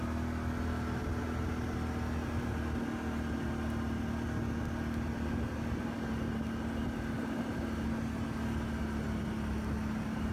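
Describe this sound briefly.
ATV engine running steadily at speed under way.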